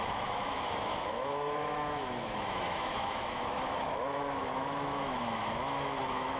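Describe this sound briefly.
A go-kart driven hard around a track. Its motor note climbs in pitch along each straight and drops sharply into each corner, again and again.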